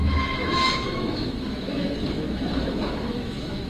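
Chairs scraping and creaking as people sit down at a table. There is a low bump at the start and a short squeal just before a second in, over low rumbling room noise.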